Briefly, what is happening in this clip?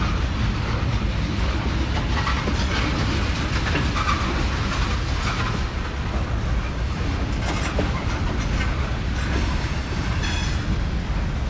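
Train passing behind diesel locomotives.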